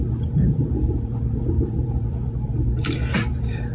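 Low steady room hum, with two sharp clicks about a third of a second apart near the end.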